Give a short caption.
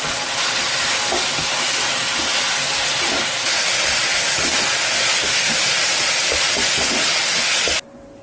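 Mushrooms and green peppers sizzling in a frying pan while being stir-fried, a wooden spatula knocking and scraping through them.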